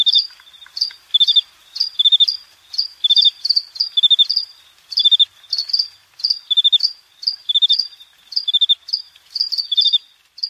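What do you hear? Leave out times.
Chirping animal calls.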